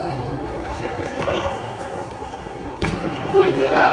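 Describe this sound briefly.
Futsal players shouting to each other in an echoing sports hall, with occasional sharp thuds of the ball being kicked on the indoor court.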